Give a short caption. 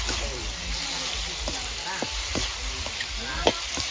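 Food frying in hot oil in a steel wok, a steady sizzle.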